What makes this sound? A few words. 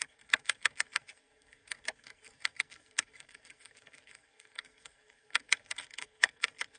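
mounting pin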